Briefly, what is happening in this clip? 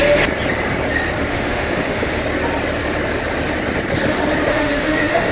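Crane engine running steadily while it holds a suspended shipping container.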